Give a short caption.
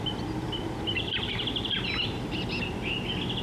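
Wild birds calling at a watering hole: scattered short, high chirps over a steady background hiss.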